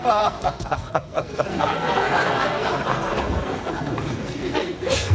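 Studio audience laughter: a man's chuckles in the first second or so, then the whole crowd laughing steadily from about two seconds in.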